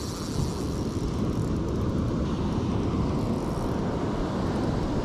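Ocean surf breaking and rushing on the beach, with wind buffeting the microphone: a steady, low rumbling rush.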